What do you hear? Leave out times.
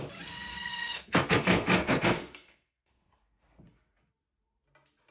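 Cordless impact driver driving screws into melamine-faced board: several short bursts.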